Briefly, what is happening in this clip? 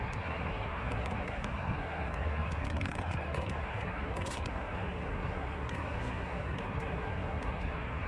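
Airbus A320 jet engines running at low taxi thrust as the airliner turns and lines up on the runway: a steady rush with a low rumble underneath, holding level throughout.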